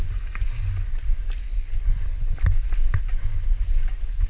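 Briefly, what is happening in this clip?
Wind buffeting the microphone of a camera on a mountain bike running fast down a leaf-covered dirt trail, with a steady low rumble and the clatter and knocks of the bike over bumps.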